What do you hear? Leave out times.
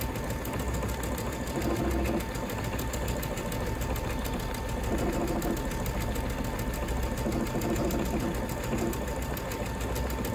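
Brother Innov-is VQ2 computerised sewing machine running steadily, stitching a sequence of lettering and wide decorative stitches through denim. Its rapid needle strokes sit over a steady high whine, with a lower hum that comes and goes.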